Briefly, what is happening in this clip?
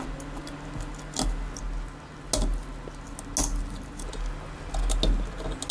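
Flaky rust scale on a heavily corroded Walther P38 pistol crackling and crumbling under gloved hands. Scattered small clicks come first.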